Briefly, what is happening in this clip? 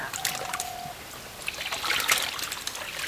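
Water trickling and dripping off wet fish and a plastic sieve as they are scooped out of a cast net, with scattered small splashes and clicks from the fish and the scoop.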